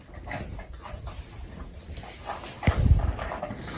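Dalmatians shifting about on a sofa: faint rustles and small clicks, with one soft low thump just under three seconds in.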